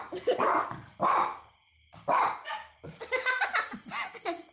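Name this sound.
dog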